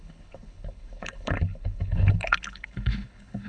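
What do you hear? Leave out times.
Water sloshing and gurgling heard muffled through a camera held underwater, with a steady low rumble and scattered knocks.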